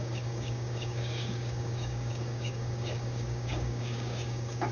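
Large tailor's shears cutting through suit cloth and lining on a cutting table: faint, scratchy, crisp snips over a steady low hum, with a light knock about four and a half seconds in.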